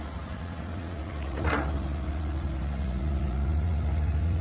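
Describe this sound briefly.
Terex TC225 crawler excavator's engine running under load. Its note steps up and down as the boom and bucket are worked.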